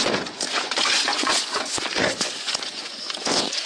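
Hands handling a phone close against its microphone: a loud, busy run of scraping, rubbing and knocking.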